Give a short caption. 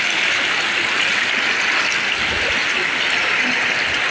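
Muddy floodwater flowing along a street, a steady rushing wash of water with faint small splashes.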